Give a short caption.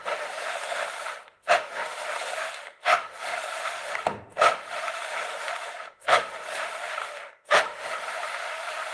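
Raw peanuts rattling and sliding around inside a metal pot as it is shaken and swirled.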